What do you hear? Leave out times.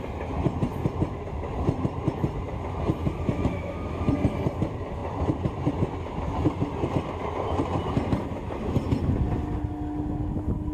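An Indian Railways EMU local train sounds its horn as it approaches.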